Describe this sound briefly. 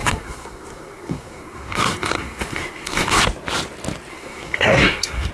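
People eating rice and egg curry by hand from steel plates, fast. Irregular smacking, chewing and small clicks and knocks.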